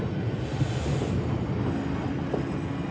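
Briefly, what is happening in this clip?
Wooden heritage passenger coaches rolling slowly past on the track: a steady low rumble with several sharp clacks as the wheels cross rail joints.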